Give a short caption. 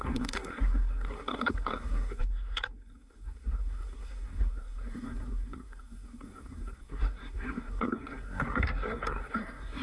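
Off-road bike ridden along a rough woodland trail: rumble of wind on the microphone with clattering and knocks over the bumps, and a steady hum underneath.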